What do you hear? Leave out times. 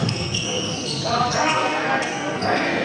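Live game sound of indoor basketball: a ball dribbling and bouncing on the court, with players calling out, echoing in a large gym.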